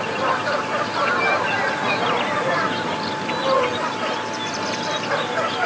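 A dense chorus of many wild birds calling over one another, a steady stream of short chirps, trills and quick rising and falling notes.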